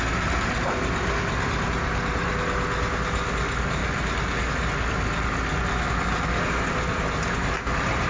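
Hydraulic excavator's diesel engine running steadily while it lifts a load.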